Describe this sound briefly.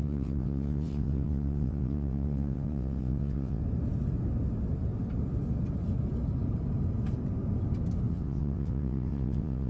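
Airbus A350-900 cabin noise: the steady low rumble of the engines and rushing airflow heard from an economy seat in flight.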